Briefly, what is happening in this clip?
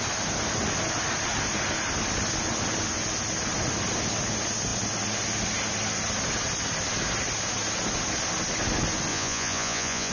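Rescue helicopter hovering over the sea, its engine and rotor noise steady over a constant rushing hiss like surf.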